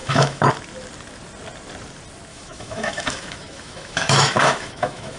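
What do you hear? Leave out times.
Irregular clicks, taps and knocks of a VW RNS510 car radio's circuit board and sheet-metal chassis being handled and fitted together.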